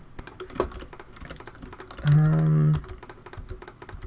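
Computer keyboard keys clicking in quick, uneven taps as editing shortcuts are pressed. A brief, steady, low hum rises above them a little after two seconds in.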